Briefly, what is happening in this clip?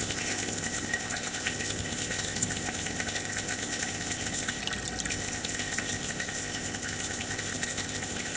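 Aquarium water bubbling and trickling steadily, with a dense crackle of small bubbles breaking at the surface, from the tank's air bubbler and filter.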